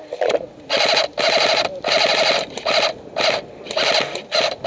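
M16-style airsoft electric rifle firing full-auto bursts, a rapid mechanical buzz of shots from its gearbox. The first bursts, starting about a second in, each last about half a second, and shorter bursts with brief pauses follow toward the end.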